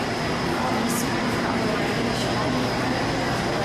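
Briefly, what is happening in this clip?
Steady mechanical hum and hiss of indoor ambience, with faint indistinct voices and a couple of light clicks.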